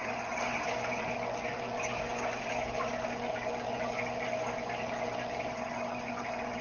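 Aquarium aeration and filtration running: steady bubbling, gurgling water with a constant low hum underneath.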